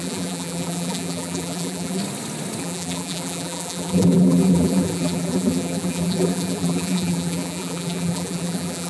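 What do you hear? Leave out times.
Heavy rain pouring in a thunderstorm.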